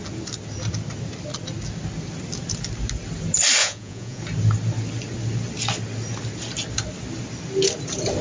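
Small metal parts and tools clinking and being handled during carburetor cleaning, with light scattered clicks over a low steady hum. About three and a half seconds in comes one short, loud, hissy burst.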